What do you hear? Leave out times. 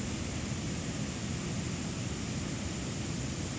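Steady, even background noise with no distinct events, heaviest in the low range, with a faint steady high-pitched tone running through it.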